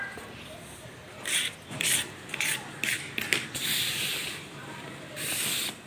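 Fingers crunching and rubbing crushed mothball powder against brown paper: a run of short scratchy crunches, then longer sweeping swishes, with a sharp tick near the end.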